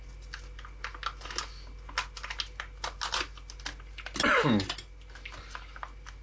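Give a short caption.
Small plastic RC car parts, rod ends, clicking and tapping as they are handled and compared, in many light, irregular clicks.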